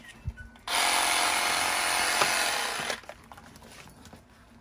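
Cordless reciprocating saw running for about two seconds, its blade cutting into a bluefin tuna carcass. It starts about half a second in and stops abruptly.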